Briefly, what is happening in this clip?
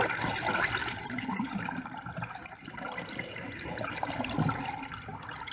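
Water rushing and churning past an underwater camera on a moving boat, heard underwater.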